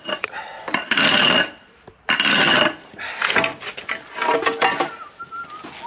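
A hand-held metal tool scraping and scoring a line into a concrete slab along a timber straightedge, in about three long strokes and then a run of shorter scratches.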